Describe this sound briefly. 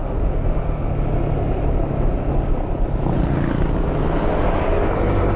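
Motorcycle ridden along an open road: the engine running steadily under heavy wind rush on the rider's microphone.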